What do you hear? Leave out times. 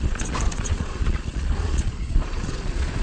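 Mountain bike riding down a dirt trail, heard from a camera on the rider's chest: a continuous low rumble of wind on the microphone and tyres on dirt, with scattered clicks and rattles from the bike.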